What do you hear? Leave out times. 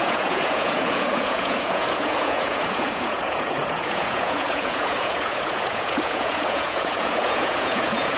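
Shallow creek water running steadily over a gravel riffle, an even rushing with no breaks.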